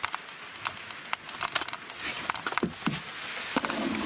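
Rain pattering on a tiny house roof, with irregular sharp clicks and rustling as the camera is handled and brushes against a towel.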